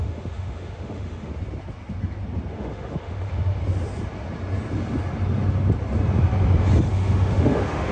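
Great Western HST (Class 43 power car) diesel engine running with a steady low hum, plus the rumble of coaches moving along the platform. It grows louder over the last few seconds as the power car comes past.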